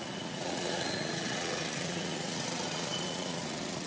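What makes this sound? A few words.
motor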